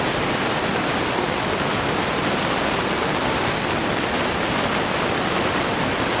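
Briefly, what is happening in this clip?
Steady, even rushing hiss that holds one level throughout, with no bangs or crackles from fireworks.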